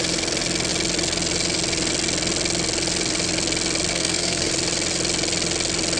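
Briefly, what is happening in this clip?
A motor running at a steady speed with a constant hum, having just spun up.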